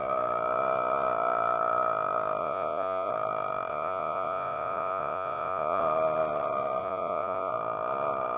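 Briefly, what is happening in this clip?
A man's voice holding one long, steady "uhhh" filler sound without a break.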